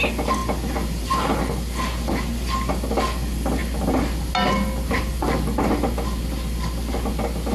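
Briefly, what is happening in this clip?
Silicone spatula stirring and scraping minced garlic in olive oil around a nonstick wok, in irregular strokes, over a light sizzle.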